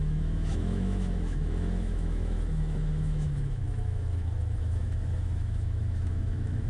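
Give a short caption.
A 2014 Honda Rancher 420 ATV's single-cylinder four-stroke engine running while the quad is ridden. The engine note rises and falls, with several steps and glides in pitch as the throttle and speed change.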